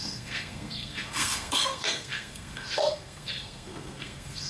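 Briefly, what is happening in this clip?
Scattered knocks and clinks of kitchenware being handled: an aluminium pot, a knife and a plastic blender jar as mango pieces are dropped into the jar.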